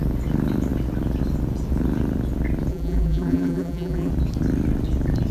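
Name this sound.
cat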